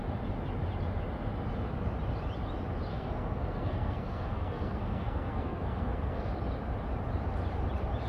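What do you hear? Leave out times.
Low, steady engine drone of a large bulk carrier passing close by, with faint high chirps scattered over it.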